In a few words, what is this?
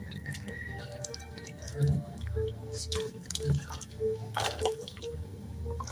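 water splashing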